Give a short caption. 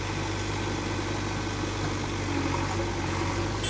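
Heavy diesel engines running as a JCB 3DX backhoe loader works its arm to bring the bucket against a mud-stuck, loaded tipper lorry.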